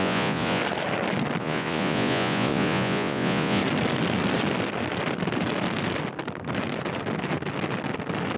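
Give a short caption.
Boeing 737-800's CFM56-7B jet engines running as the airliner moves slowly along the runway to line up for take-off. Wind buffets the microphone throughout.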